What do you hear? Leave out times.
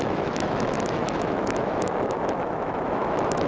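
Loud, steady rush of airflow over the microphone of a camera mounted on a hang glider in flight, with rapid flickering buffeting.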